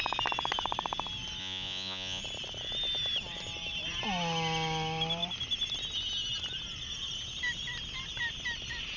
United States Minor Outlying Islands - Laysan albatross dancing ...
Sand Island ... Midway Atoll ... Laysan albatross dancing ... upwards of eight birds involved ... birds leaving and joining ... lavalier mics either side of a fur covered table tennis bat ... think Jecklin disc ... though much smaller ... background noise ... they were really rocking ...
12 March 2012, 19:01